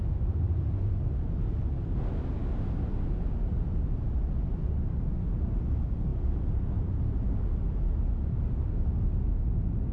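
Steady low rumble of the Staten Island Ferry under way, mixed with wind buffeting the microphone and the rush of water, with a brief swell of hiss about one and a half seconds in.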